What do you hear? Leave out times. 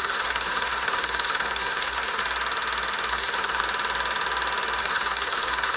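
8mm film projector running.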